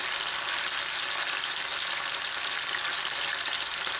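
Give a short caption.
Whole fish frying in hot oil in a pan, a steady crackling sizzle that slowly grows quieter.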